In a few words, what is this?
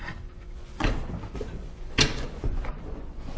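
impact wrench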